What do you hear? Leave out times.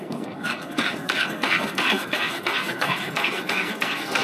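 Spinning reel cranked fast while the rod is jigged.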